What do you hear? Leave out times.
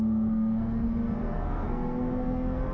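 Spec3 BMW E36 race car's straight-six engine heard from inside the stripped cabin, pulling hard around the track.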